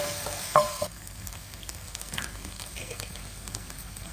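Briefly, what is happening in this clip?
Onion, capsicum and green chillies sizzling in a cast-iron skillet in tomato and soy sauce while a spatula stirs and scrapes them around the pan.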